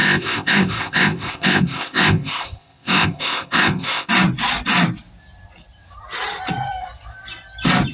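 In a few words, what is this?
hand saw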